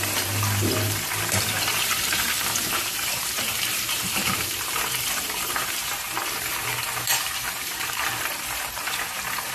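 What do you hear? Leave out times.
Hot oil bubbling and sizzling as batter-coated chicken pieces deep-fry in a pan.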